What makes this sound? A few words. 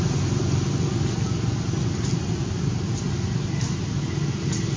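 rumble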